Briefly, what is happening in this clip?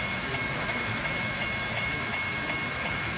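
N scale model train, Susquehanna locomotives pulling a long string of double-stack well cars, running steadily along the track: an even mechanical rush with a few high, steady whining tones that don't change.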